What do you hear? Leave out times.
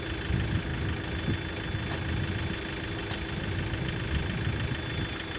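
An engine idling steadily under a low, uneven rumble.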